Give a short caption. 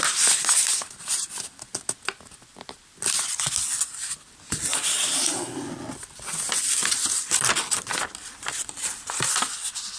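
A sheet of A5 copy paper being folded and creased by hand, crinkling and rustling with small crisp clicks as the folds are pressed. The sound comes in spurts with short pauses between them.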